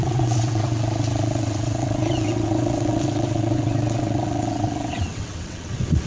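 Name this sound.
elephant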